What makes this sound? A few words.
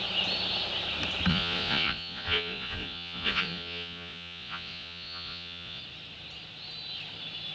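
jet aircraft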